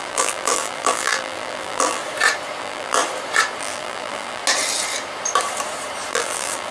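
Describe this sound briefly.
Metal spoon scraping and clinking against a stainless steel mixing bowl while scooping out thick chocolate pudding filling: irregular runs of quick, sharp taps with short pauses between.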